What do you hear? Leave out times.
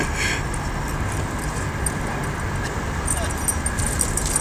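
A steady low rumble of wind and handling noise on the microphone while the camera is carried at a run.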